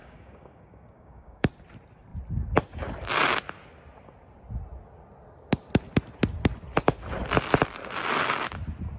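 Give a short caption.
Shots from a 500-gram consumer fireworks cake.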